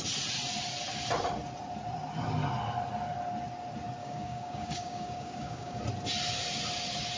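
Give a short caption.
Plastic bag-on-roll making machine running with a steady whine and low rumble, and a few sharp clicks from its mechanism.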